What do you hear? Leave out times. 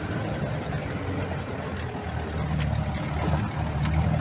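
4×4 jeep's engine running steadily as it drives over a rough gravel dirt track, with frequent small rattles and knocks from the jeep jolting over the stones.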